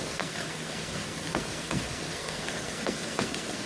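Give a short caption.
Light rain: a steady hiss with irregular raindrops tapping close by.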